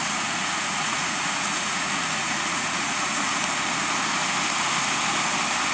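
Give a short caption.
Combine harvester and farm tractor with grain cart running in a corn field, a steady machine noise that grows louder as they come closer.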